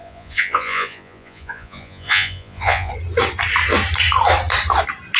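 Close-up chewing of a mouthful of food: irregular wet clicks and smacks of the mouth, sparse at first and coming thick and fast from about one and a half seconds in.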